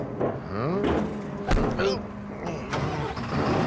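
Garbage truck working: its engine runs with a steady hum and repeated rising whines, and one heavy clank comes about two seconds in.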